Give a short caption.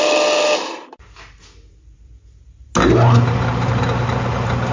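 Small metal lathe running, its chuck spinning while a turning tool cuts down a small-diameter rod to make a screw. The sound is steady, broken into three stretches by abrupt cuts.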